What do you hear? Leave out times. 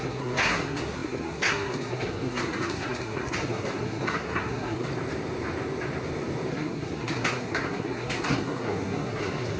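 LG front-loading washing machine in its wash cycle, the drum turning wet laundry through water. A steady motor hum runs throughout, with irregular sharp knocks as the load drops inside the drum.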